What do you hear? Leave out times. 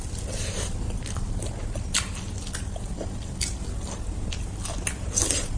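Close-up eating sounds: chewing and biting with many short, sharp wet mouth clicks and crunches.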